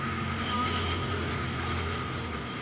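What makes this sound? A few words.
vehicle engine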